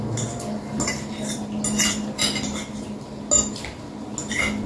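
Forks and a table knife clinking and scraping against glass plates while food is cut and picked up, with a sharp clink about three and a half seconds in.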